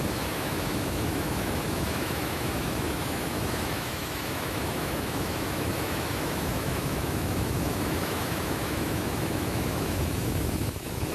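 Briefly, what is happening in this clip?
Steam car-wash wand spraying onto a car's bodywork.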